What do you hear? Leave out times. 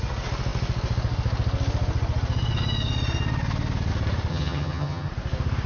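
A motorcycle passing close by.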